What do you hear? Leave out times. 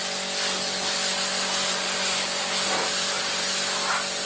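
A machine running steadily: a constant hum with a loud hiss over it.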